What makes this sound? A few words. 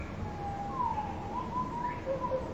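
bird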